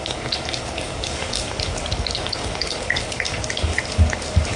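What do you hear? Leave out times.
Cat licking a liquid treat from a squeeze pouch.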